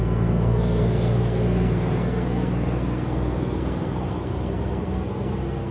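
Steady low motor hum with a light background rumble, easing off a little about three and a half seconds in.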